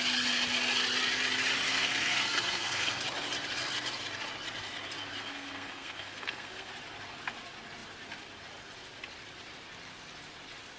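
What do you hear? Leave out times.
Chairlift haul rope running over a tower's sheave wheels.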